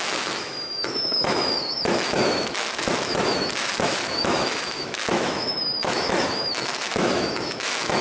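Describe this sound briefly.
A 100-shot, 20 mm fireworks cake firing in rapid succession.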